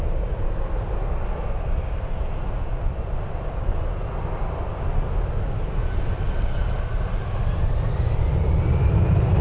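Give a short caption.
Jet aircraft engines running.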